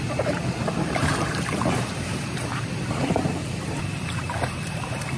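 Pool water splashing and lapping as a person swims, with scattered small splashes over a steady wash of noise.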